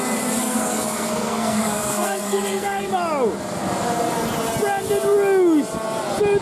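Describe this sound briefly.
Several racing kart engines running hard, their pitch repeatedly rising and falling as the karts accelerate and lift through the corners.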